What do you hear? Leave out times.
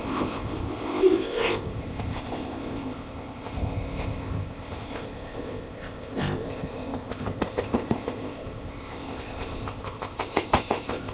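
Container freight train hauled by an electric locomotive passing close by.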